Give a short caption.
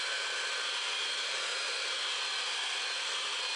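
Electric pipe threading machine running steadily as it works a length of pipe.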